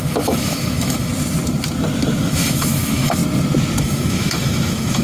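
Scattered light clicks and rustles of a power cable and plastic floor trim being handled and pressed into place, over a steady low background hum.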